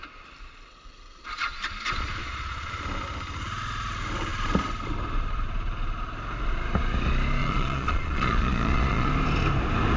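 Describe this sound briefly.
Bajaj Dominar 400's single-cylinder engine on the move.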